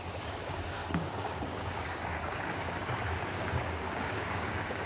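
Steady rushing of a small river's flowing water, with a single light click about a second in.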